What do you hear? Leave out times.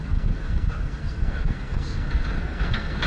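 Wind rushing over the camera microphone on a swinging Star Flyer chair ride high in the air: a steady low rumble and buffeting, with scattered clicks and rattles through it.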